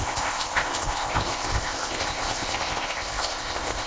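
Eggs frying in oil in a stainless steel pan: a faint, steady sizzle scattered with small crackles and pops.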